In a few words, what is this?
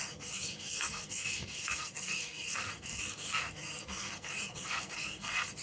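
knife sharpening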